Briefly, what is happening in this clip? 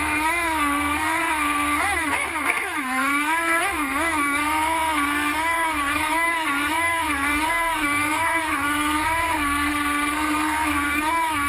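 Nitro glow engine of a radio-controlled model boat running at speed, heard from on board. One steady engine tone whose pitch wavers up and down throughout.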